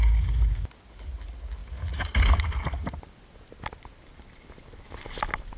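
Mountain bikes riding past close to the ground on a leaf-covered dirt trail: tyres crunching over earth and leaves, with clicks and rattles from the bikes. It is loudest about two seconds in, with another run of sharp clicks near the end as a bike passes right by.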